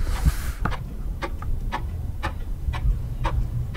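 Clock ticking steadily, about two ticks a second, over a low room hum. About half a second in, a short rustle as Copic markers are laid down on the sketchbook paper.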